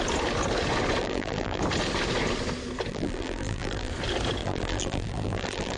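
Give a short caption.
Mountain bike riding down a dirt singletrack: wind buffets the microphone over the rumble of the tyres on dirt and the clatter and ticks of the bike rattling over small bumps.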